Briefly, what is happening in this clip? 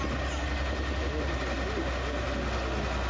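Caterpillar E120 hydraulic excavator's diesel engine running steadily with a deep, even hum as the machine works soil.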